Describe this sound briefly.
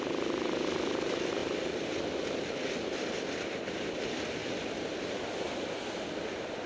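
KTM 690 Enduro R's single-cylinder four-stroke engine under way on a dirt trail.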